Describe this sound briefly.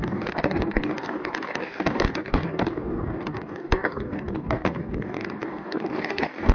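Astrix Stryke full-suspension mountain bike riding down a dirt trail: a continuous rolling rush with frequent sharp knocks and rattles as it goes over bumps.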